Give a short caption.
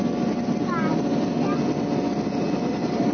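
Airliner cabin noise in flight, heard from a window seat: the jet engines and airflow make a steady, even hum with faint tones over it as the aircraft climbs.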